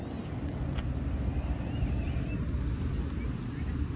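Wind buffeting the microphone: a low, uneven rumble that grows louder about a second in.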